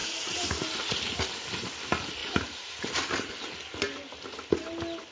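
Beef and vegetables sizzling in an aluminium pot while a wooden spoon stirs them. The spoon scrapes and knocks against the pot in quick irregular clicks over a steady hiss of frying.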